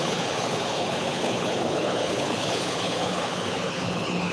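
F-15E Strike Eagle's twin jet engines running at taxi power as it rolls past: a steady rushing roar with a high whine that drops slightly in pitch near the end.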